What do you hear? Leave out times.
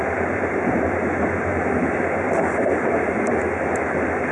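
Running noise heard inside a CityNightLine night-train coach as it rolls along: a steady rumble of wheels on rail.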